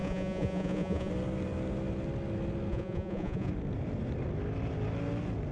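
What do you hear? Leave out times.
Winged sprint car's V8 engine at racing speed, heard from on board the car. The pitch rises and holds high.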